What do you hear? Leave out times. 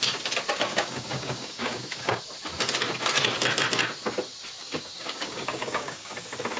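Hand-held air tool chattering against sheet steel in rapid bursts, with metal clanks and scraping, as an old overlapping repair patch is worked off the body.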